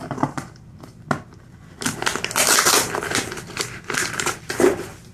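Crinkling of the clear plastic packing-list pouch on a cardboard shipping box as it is handled and peeled open, with a few light clicks at first and a dense run of crinkling from about one and a half seconds in.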